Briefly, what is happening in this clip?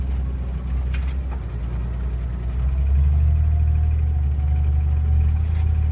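1991 Jeep Cherokee XJ's 4.0-litre High Output straight-six running at low speed, a steady low drone that swells and dips with the throttle.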